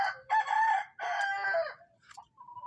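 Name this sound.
rooster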